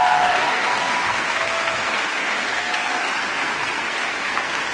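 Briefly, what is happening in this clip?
Large audience applauding.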